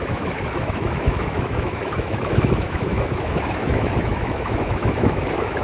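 Steady rush of fast-flowing stream water.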